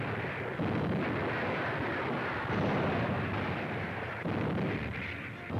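Artillery fire and shell explosions: about five heavy booms a second or two apart, each trailing off in a rumble.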